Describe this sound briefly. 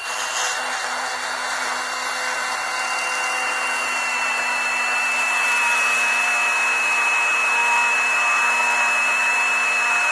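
BeiHong 21V cordless 6-inch pruning chainsaw cutting through a log, its motor pitch sagging under load.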